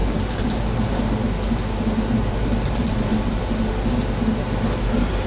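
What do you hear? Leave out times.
Scattered clicks of a computer mouse, several in quick pairs or small clusters, over a steady low hum.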